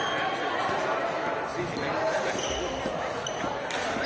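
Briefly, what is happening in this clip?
Badminton being played on hardwood gym courts: many short, high sneaker squeaks, sharp racket strikes on shuttlecocks, and players' voices, all echoing in a big hall.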